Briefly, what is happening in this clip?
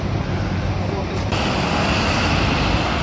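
City street traffic with a diesel city bus running close by.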